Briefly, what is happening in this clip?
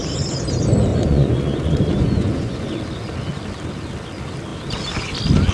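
Songbirds chirping and singing over a steady low rumble during a thunderstorm.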